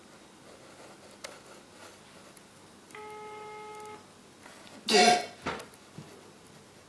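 Telephone ringback tone heard over a phone's speaker: one steady ring of about a second, starting about three seconds in, the sign that the call is still ringing and has not been answered. A loud, brief noisy burst about five seconds in.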